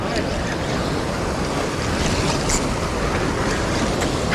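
Ocean swell and surf washing against a rock ledge, with wind buffeting the microphone in a steady rush. A few faint clicks sit on top of it.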